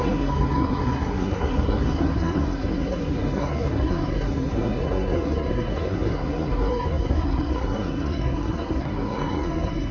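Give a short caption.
JR Freight EH500 twin-unit electric locomotive hauling a container freight train slowly past.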